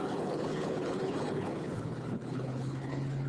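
Boat engines idling at the dock, a steady low engine hum.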